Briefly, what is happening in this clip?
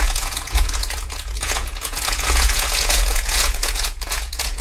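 Clear plastic bag crinkling and rustling as it is handled and opened, the small bags of diamond-painting drills inside shifting against each other.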